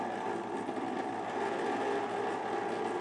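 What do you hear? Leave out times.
Electric ice cream maker running, its motor turning the paddle through the sherbet mix with a steady mechanical hum.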